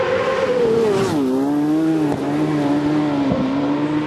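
Racing motorcycle engine at high revs passing close by. Its note drops sharply about a second in as it goes past, then holds lower and steady as it pulls away, with two brief dips in the note.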